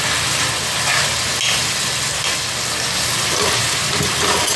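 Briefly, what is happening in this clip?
Sliced vegetables sizzling in a frying pan while a wooden spatula stirs them, knocking and scraping against the pan several times.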